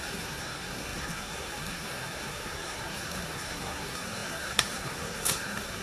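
Wood fire burning in a metal fire pit with a mesh door, a steady low rush of flame, with two sharp crackling pops about four and a half and five and a half seconds in.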